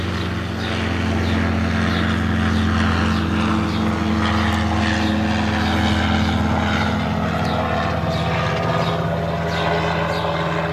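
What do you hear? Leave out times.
Robinson helicopter flying low overhead, a steady drone of rotor and engine.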